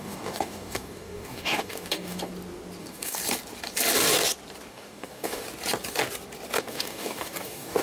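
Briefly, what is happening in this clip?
A cardboard shipping box being opened by hand: scattered clicks and rustles of cardboard and packing tape.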